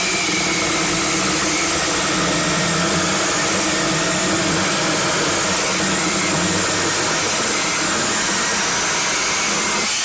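HYCHIKA 8-inch brushless battery mini chainsaw running steadily under load as it cuts through a dry almond log, a very hard wood. Its sound lightens about ten seconds in and stops shortly before the end.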